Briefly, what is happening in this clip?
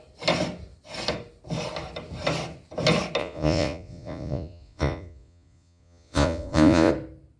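Threaded retaining ring of a hand-cranked meat grinder being unscrewed by hand.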